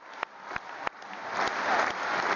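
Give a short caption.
Arena audience applauding.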